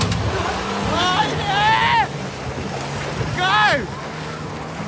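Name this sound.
4WD engine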